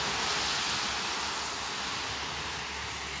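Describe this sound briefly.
Road traffic: a steady rush of passing vehicles over a low engine rumble, slowly fading away.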